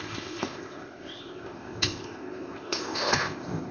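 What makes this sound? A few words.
cooking pot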